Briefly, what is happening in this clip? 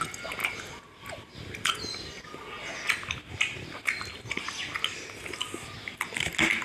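Close-up chewing of gummy candy: irregular wet mouth clicks and smacks.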